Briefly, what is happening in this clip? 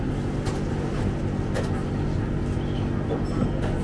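Steady low hum of an indoor market hall.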